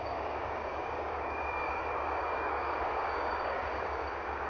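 Fokker F27 Friendship's Rolls-Royce Dart turboprop engines running: a steady high whine over an even rushing noise.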